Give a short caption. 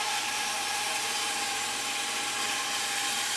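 Band saw running and cutting pine as a box's outer tree-shaped profile is trimmed, a steady motor hum under the hiss of the blade in the wood.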